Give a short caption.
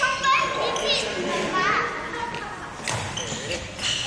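Indistinct voices echoing in a large sports hall, with footsteps on the wooden court floor and a few sharp knocks.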